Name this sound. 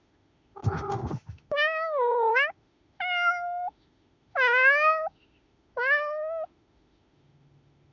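cat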